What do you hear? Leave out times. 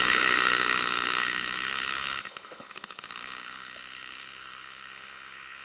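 Small single-cylinder engine of a children's mini dirt bike, revving up as the bike pulls away and running steadily under throttle.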